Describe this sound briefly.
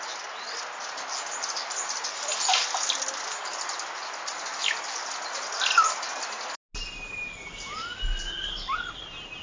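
Wild birds chirping and calling over a steady hiss.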